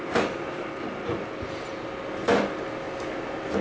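Chef's knife knocking on a cutting board as a red bell pepper is cut into chunks: a few separate knocks, the loudest about two and a half seconds in, over a faint steady hum.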